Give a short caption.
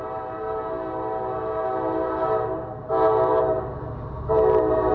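Freight locomotive's multi-note air horn blowing the long-long-short-long grade-crossing signal.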